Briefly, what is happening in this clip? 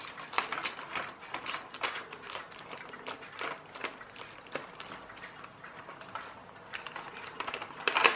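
Irregular small clicks and taps of a precision screwdriver and hard plastic parts being handled while screws are taken out of an XQ Toys RC M1A2 Abrams tank's plastic turret.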